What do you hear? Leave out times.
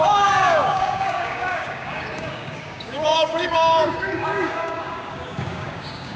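Indoor volleyball rally.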